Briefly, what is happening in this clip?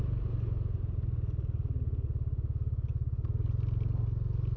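Small motorcycle's engine running at low speed over a rough, rutted dirt road.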